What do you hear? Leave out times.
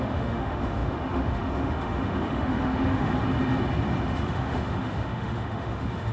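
Vivalto double-deck regional train rolling past the platform and pulling away.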